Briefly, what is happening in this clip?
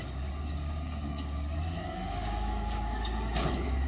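Automated side-loader garbage truck's diesel engine running as the truck drives up and stops, with air-brake hisses and clanks.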